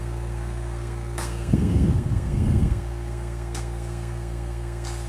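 Spatula stirring chicken in a stainless wok, with a few light clicks of the spatula against the pan and a low rumble for about a second near the middle, over a steady low hum.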